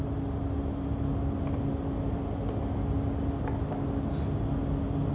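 Steady mechanical hum with a constant low tone and a thin high whine, like a running fan or air-conditioning unit, with a few faint soft ticks.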